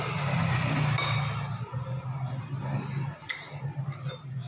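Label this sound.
cutlery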